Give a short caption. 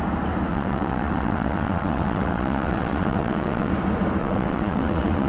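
Distant GE Evolution-series (GEVO) diesel locomotives working as they approach with a freight train: a steady low engine drone that holds even throughout.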